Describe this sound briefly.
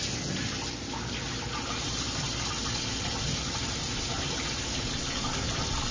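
Water running from a faucet into a stainless steel sink and splashing onto a plate being rinsed by hand.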